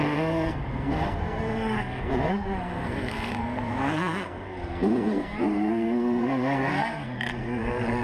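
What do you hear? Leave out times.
85cc two-stroke motocross bike engine heard close from on board, revving up and dropping back over and over as the rider accelerates, shifts and slows around the track.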